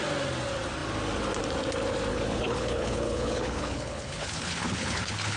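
A Jeep four-wheel drive's engine running at low revs as it crawls along a muddy dirt track, a steady note with a few faint clicks over it.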